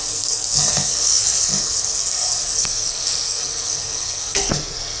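Diced onion sizzling in olive oil in a stainless steel saucepan, stirred with a wooden spoon that knocks against the pan a few times.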